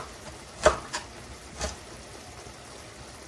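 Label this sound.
simmering pan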